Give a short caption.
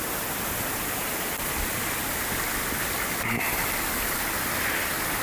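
Steady outdoor rushing hiss.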